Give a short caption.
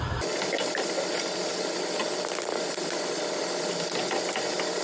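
Pot of beef tteokguk broth simmering on the stove, a steady hiss with irregular small pops and clicks from the bubbling.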